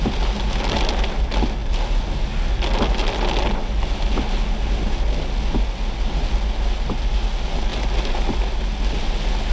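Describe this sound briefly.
Heavy rain pelting a moving car's windshield and roof, heard from inside the car, over a steady deep rumble of the car on the wet road.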